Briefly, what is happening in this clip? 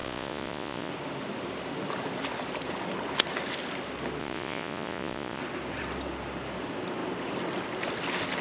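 Steady wind and moving-water noise around the boat.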